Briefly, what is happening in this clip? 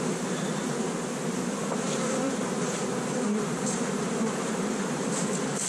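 Honey bees buzzing in flight, a steady hum with single bees droning close past now and then; the bees are worked up after their hives were moved.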